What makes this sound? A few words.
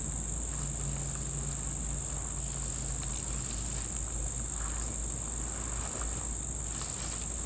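insects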